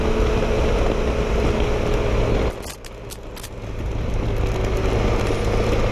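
Motorcycle at steady cruising speed: engine hum under heavy wind noise. About two and a half seconds in, the sound drops away sharply for about a second, with a few clicks, then comes back.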